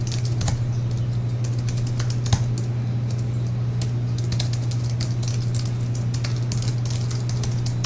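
Computer keyboard typing: faint key clicks in irregular runs as words are typed, over a steady low hum.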